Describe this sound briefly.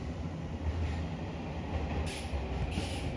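Electric commuter train sound at a station platform: a steady low rumble.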